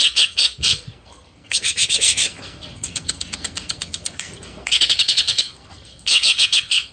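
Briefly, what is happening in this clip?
Caged greater green leafbird (cucak ijo) singing loud bursts of rapid, sharp repeated notes, a dozen or so short bursts with brief pauses between them.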